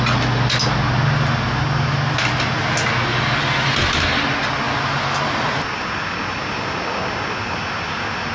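A vehicle engine runs with a steady low hum, which stops about three and a half seconds in. Several sharp clicks and a knock come from a screen door being worked around then. After that only a quieter, even outdoor background remains.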